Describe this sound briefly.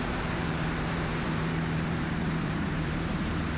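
Cessna 150's Continental O-200 four-cylinder engine and propeller droning steadily in flight, under a loud rush of wind across a wing-mounted action camera.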